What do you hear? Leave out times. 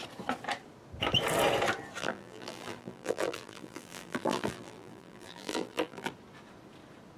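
Paper and cardstock being handled on a tabletop.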